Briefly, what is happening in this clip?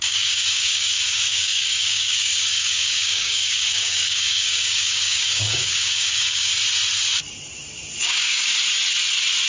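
Aluminium stovetop pressure cooker whistling.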